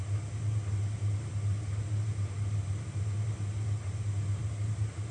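Elegoo Neptune 4 Pro 3D printer's cooling fans running steadily while the machine sits still, a low hum with an even whirring hiss above it.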